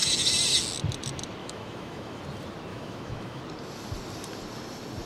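Fly reel's drag buzzing as a hooked rainbow trout pulls line off the spool, a loud rasp lasting just under a second, followed by a few short clicks. Then only a faint steady outdoor background.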